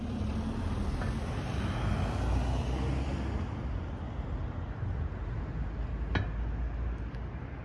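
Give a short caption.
Street traffic: a vehicle passes.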